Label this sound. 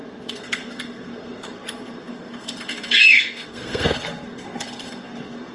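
budgie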